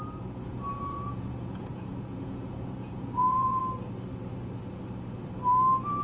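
Whistling: a few short, clear notes with pauses between them, ending in a little rising phrase of three notes, over a faint steady low hum.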